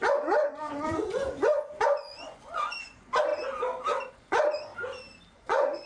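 Several dogs barking and yipping in irregular, overlapping bursts, with a loud sharp bark about every second or so.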